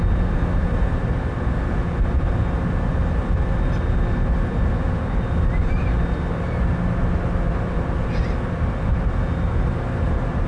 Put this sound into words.
Soundscapes > Urban
Ferry between Dauphin Island and Fort Morgan, Alabama docking. Summer late afternoon, engines, passengers, seagulls, wind.